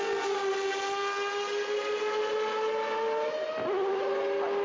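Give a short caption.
Mazda 787B's four-rotor rotary engine at full throttle, its pitch climbing as the car accelerates.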